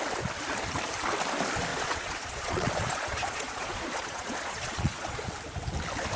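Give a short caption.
Small lake waves lapping with wind: a steady wash of water noise, with small splashes and slaps now and then.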